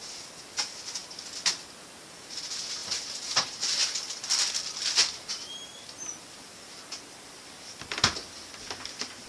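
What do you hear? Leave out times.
Groceries being handled at an open refrigerator: plastic bags crinkling and rustling, with scattered clicks and knocks as items are taken out and set down.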